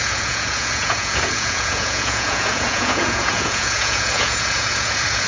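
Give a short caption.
Komatsu PC350 excavator's diesel engine running steadily alongside a dump truck's idling engine.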